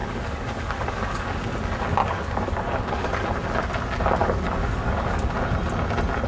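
Steady road and wind noise of a car driving along, with scattered faint clicks and crackles.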